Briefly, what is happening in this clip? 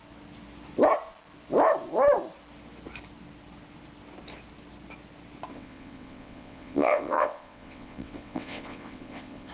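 A young Chuggle puppy (Chihuahua, pug and beagle mix) barking at a cat.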